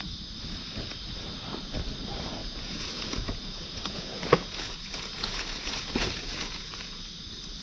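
Footsteps crackling through dry leaves and twigs on the forest floor, with one sharp snap about four and a half seconds in, over a steady high insect drone.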